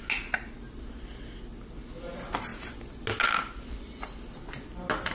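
Sharp clicks and clatters of plastic slime containers and lids being handled and set down on a granite countertop. A quick cluster of knocks about three and a half seconds in is the loudest.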